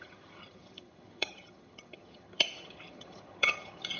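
A spoon scraping filling out of a serving bowl into an aluminium baking pan, with a few sharp ringing clinks of utensil on dish that come closer together near the end.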